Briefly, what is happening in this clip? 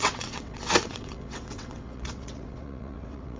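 Foil wrapper of a Panini Prizm basketball card pack being torn open and crinkled.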